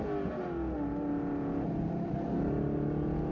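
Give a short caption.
Chevrolet Corvette C5's 5.7-litre V8 under hard track driving, heard from inside the cabin: the revs climb and fall back again several times as the car accelerates and lifts.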